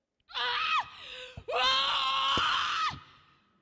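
A woman screaming into a handheld microphone: two long, high cries, the first about half a second in and the second just after it, with a third beginning near the end.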